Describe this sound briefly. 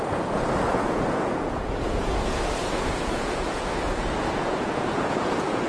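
Ocean surf.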